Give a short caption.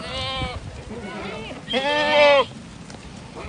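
Aradi goats bleating: about five wavering calls from the herd.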